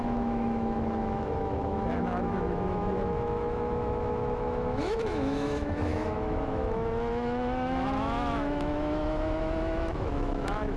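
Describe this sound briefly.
Kawasaki Ninja ZX-10R's inline-four engine running at speed: its pitch climbs slowly as it pulls and drops back at each upshift, under heavy wind noise. Other superbikes' engines rise and fall across it now and then.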